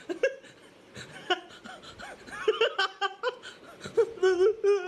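Laughter in short broken bursts, followed about four seconds in by a long steady held tone.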